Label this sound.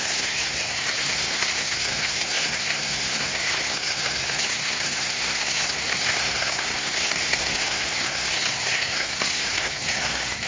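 stream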